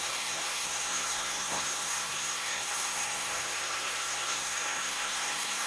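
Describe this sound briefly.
A dust extractor starts up with a steady hiss.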